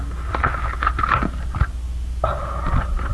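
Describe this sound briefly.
Card-and-plastic blister packaging crackling and snapping as it is pulled apart by hand to free a toy phone, with a string of sharp clicks.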